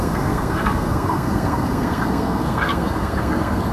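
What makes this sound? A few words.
bird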